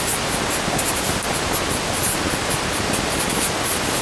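Felt-tip marker writing on paper: a run of short, faint strokes.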